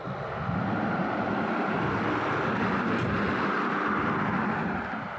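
Loaded Ashok Leyland diesel truck driving past close by on a dirt track, its engine and tyres growing louder to a peak about halfway through, then fading as it moves away. A single sharp click about two and a half seconds in.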